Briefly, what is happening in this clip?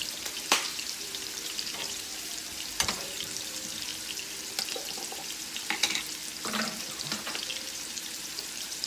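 Steelhead trout fillets sizzling steadily in hot oil in frying pans, a continuous crackle. A few short knocks and clicks from handling utensils and a jar beside the pans.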